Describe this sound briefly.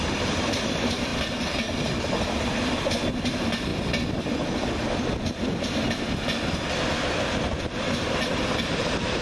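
Ouigo TGV Duplex double-deck high-speed train passing close by at speed.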